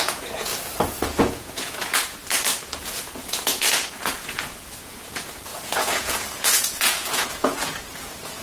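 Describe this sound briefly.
Protective plastic wrapping sheet being pulled open and off a new laptop by hand.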